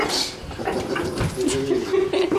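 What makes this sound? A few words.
dog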